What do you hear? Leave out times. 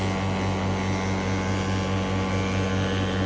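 Spindle moulder (wood shaper) running with a steady hum from its motor and spinning cutter block while a straight length of timber is machined along the fence.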